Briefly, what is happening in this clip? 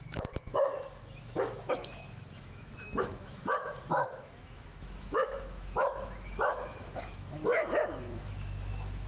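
Dogs in a kennel barking, a dozen or so short barks spread over the span.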